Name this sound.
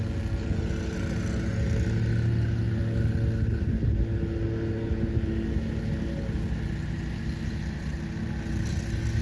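engine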